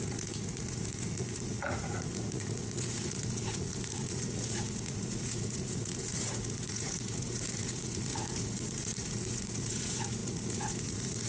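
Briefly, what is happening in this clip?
Egg fried rice sizzling in a frying pan while a spatula stirs and pushes it around, with a few sharp scrapes and clicks of the spatula against the pan.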